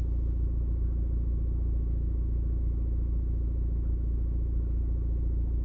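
Honda Accord 2.0T's turbocharged four-cylinder, fitted with a Civic Type R turbo and a Thermal R&D exhaust, idling steadily with an even, mostly low-pitched sound.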